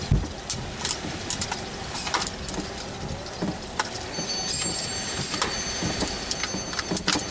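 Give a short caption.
Metal wire clinking, rattling and scraping as it is handled and laid out on a wooden worktable, in irregular clicks and taps.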